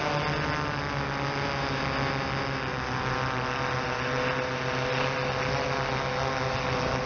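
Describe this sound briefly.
Yuneec Typhoon G quadcopter's electric motors and propellers running in flight, a steady multi-tone whine close to the microphone.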